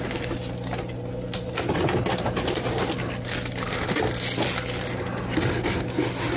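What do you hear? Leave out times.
Hands handling a cardboard box and plastic packaging: rustling, crinkling and scattered small clicks and taps.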